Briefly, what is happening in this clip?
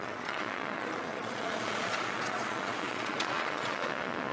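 Ice rink sound of hockey skates scraping and carving the ice.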